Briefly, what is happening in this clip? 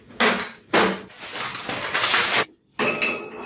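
Workshop tool sounds in quick succession. First come scattered clicks and knocks of handling.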